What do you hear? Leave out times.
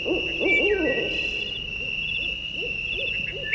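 Animal calls.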